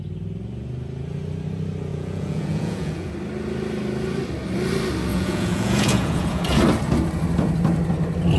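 Jeep CJ7 engine pulling hard under acceleration and growing louder, with a few sharp knocks and rattles about six seconds in as the leaf-sprung Jeep is driven over rough dirt at speed.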